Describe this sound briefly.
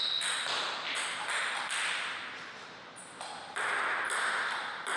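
Table tennis rallies: the celluloid-type plastic ball clicking back and forth off the table and the rubber-faced bats in quick runs of hits, with short pauses between points.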